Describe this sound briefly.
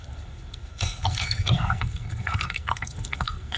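A plastic spoon stirring and turning chicken feet in a slow cooker's crock: scattered wet squelches and short clicks of the spoon against the crock.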